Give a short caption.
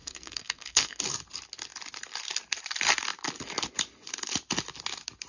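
Clear plastic card sleeves and wrapping crinkling and crackling in irregular bursts as hockey cards are handled and slid out of them.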